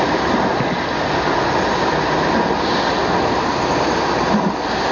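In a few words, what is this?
steam whistle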